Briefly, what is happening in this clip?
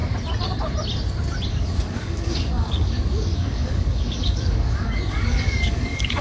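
Sebright chickens clucking.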